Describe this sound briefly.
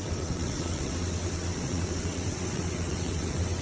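Cabin noise of a light fixed-wing aircraft in flight: a steady, loud drone of engine and rushing air with no change in pitch.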